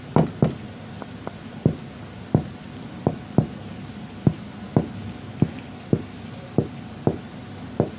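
Marker writing on a whiteboard: a string of sharp, irregular taps, one or two a second, as the tip strikes the board, stopping about eight seconds in.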